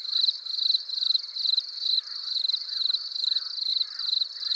Route du Mollard, Massignieu-de-Rives, France - juin 1999 orage et merle
Merle et orage, puis grillons.
Tascam DAP-1 Micro Télingua, Samplitude 5.1